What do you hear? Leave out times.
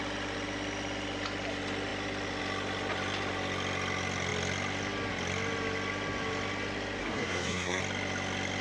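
John Deere 1025R compact tractor's three-cylinder diesel engine running steadily as the front loader works a stump bucket into the soil around a small tree.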